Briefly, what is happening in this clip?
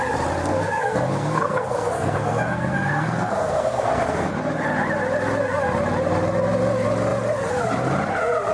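Mercedes-Benz racing truck drifting in circles: its diesel engine revs hard and rises and falls while the rear tyres skid and squeal.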